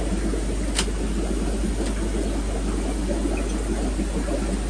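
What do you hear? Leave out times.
Steady low hum and whir of aquarium pumps and filtration running.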